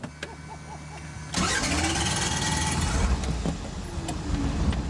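Robinson R44 Clipper II helicopter's six-cylinder piston engine starting up: it catches with a sudden jump in loudness about one and a half seconds in, its pitch sweeping up, then runs loud and steady.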